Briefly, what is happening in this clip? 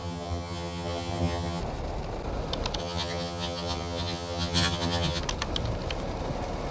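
Steady low rumble inside a car's cabin in heavy rain.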